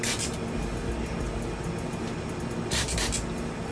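Trigger spray bottle misting water onto a curly wig: a short spritz near the start and a quick run of three or so spritzes about three seconds in.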